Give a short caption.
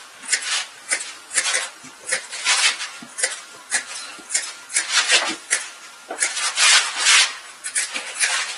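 Scissors snipping through cotton-wool upholstery padding, a long irregular run of short, faint snips as the padding is trimmed around a wooden frame.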